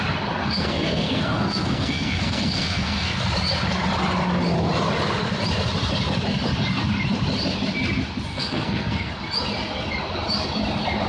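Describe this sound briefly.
Loaded coal cars of a long BNSF coal train rolling past at steady speed.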